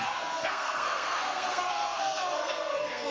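Wrestling crowd shouting and cheering, many voices yelling at once, with a few low thuds in the first half-second.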